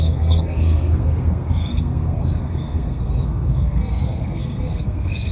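Birds chirping in the background: a short, high, falling chirp repeats about every second and a half, with softer twitters between. Under it runs a steady low hum.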